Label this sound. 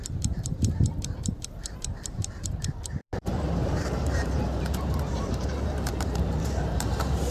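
ticking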